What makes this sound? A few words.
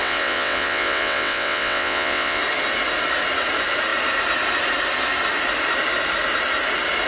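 hair dryer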